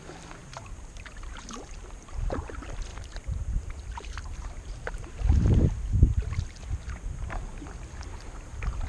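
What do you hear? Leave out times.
Kayak being paddled: irregular paddle strokes and water splashing, with scattered small knocks.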